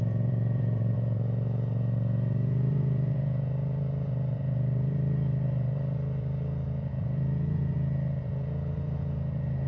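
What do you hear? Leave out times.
2017 Yamaha MT-07's parallel-twin engine through an Akrapovic titanium exhaust with the dB killer removed, running steadily with its pitch wavering slightly.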